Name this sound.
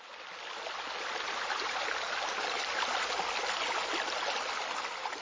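water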